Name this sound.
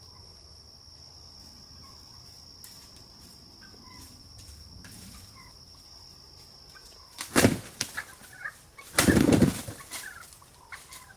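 turkey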